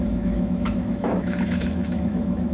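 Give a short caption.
Steady low hum with a few short taps and clicks: a small ladle of tempering spices knocking against a metal cooking pot.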